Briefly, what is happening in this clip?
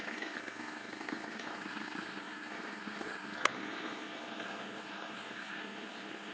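Steady hum of a distant motorcycle engine over open-air background noise.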